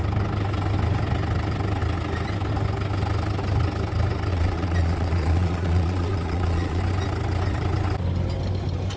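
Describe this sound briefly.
JCB 3DX backhoe loader's diesel engine running as it digs and loads, with a strong low rumble in the first part and a steady high whine later on. The engine sound shifts abruptly several times.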